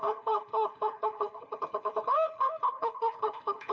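Mimicry artist imitating poultry calls into a microphone: a fast, even run of short pitched calls, about seven a second, bending in pitch, heard through the stage sound system.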